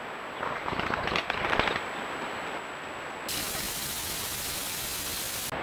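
A trail camera's microphone hiss, with a brief crackling rustle about half a second in. The hiss turns brighter and louder a little past halfway and drops back just before the end.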